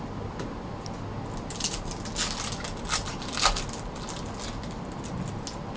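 Foil wrapper of a Topps Chrome Formula 1 trading-card pack being torn open and crinkled: a few quick, faint crinkly rustles starting about a second in.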